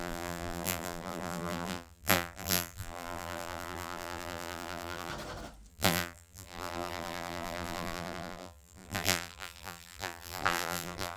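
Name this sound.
pen writing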